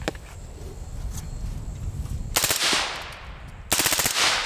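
Select-fire 5.56 AR rifle with a Bushmaster Muta direct-thread suppressor firing two short full-auto bursts, a quick one about two and a half seconds in and a longer one of about eight or nine rounds about a second later.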